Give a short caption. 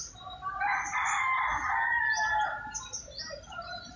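A rooster crowing.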